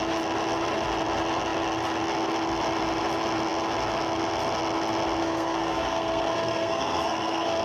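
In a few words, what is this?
blender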